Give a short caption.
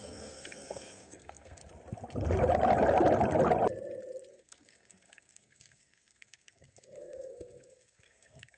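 Scuba regulator breathing heard underwater: long rushes of exhaled bubbles alternating with the hiss of inhaling through the regulator, several breaths in a row.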